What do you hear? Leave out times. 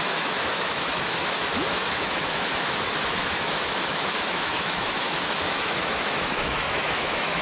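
Steady rush of water pouring over a small creek spillway.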